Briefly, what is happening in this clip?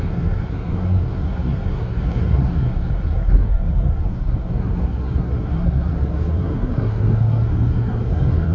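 A 2013 Chevy Cruze's 1.4-litre turbocharged four-cylinder engine pulls under acceleration from a standstill up to highway speed, heard from inside the cabin.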